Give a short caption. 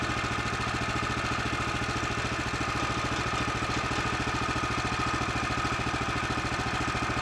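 Woodland Mills HM126 portable bandsaw mill running steadily at speed, its small gas engine driving the band blade through a cedar cant, with a few light ticks along the way.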